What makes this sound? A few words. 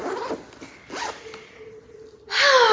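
zipper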